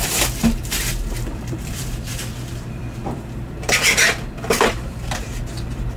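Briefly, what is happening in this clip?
Plastic shrink-wrap and cardboard of a Panini Select basketball hobby box being torn and opened, with irregular crinkling and rustling as the card packs are handled.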